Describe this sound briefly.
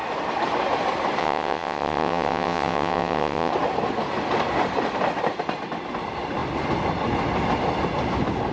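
Freight train wagons rolling past close by: a continuous loud rumble and rattle of steel wheels on the rails.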